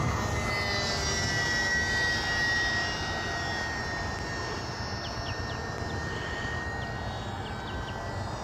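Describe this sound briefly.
Electric motor and propeller of a Champ S+ micro RC airplane whining in flight overhead.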